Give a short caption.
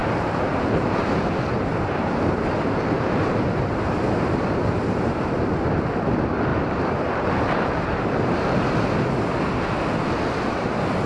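Steady rush of wind across the microphone of an onboard camera on an RC glider in flight, an even roar with no breaks.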